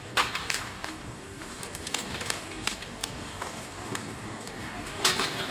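Pigeons cooing over steady outdoor background noise, with a few sharp clicks near the start and again near the end.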